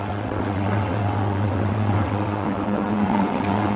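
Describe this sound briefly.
Tea-rolling machine running, rolling fixed puerh tea leaves.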